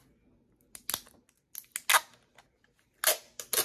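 Clear tape being pulled off its roll in short tugs: a string of brief, sharp ripping noises, a few in the first half and more close together from about three seconds in.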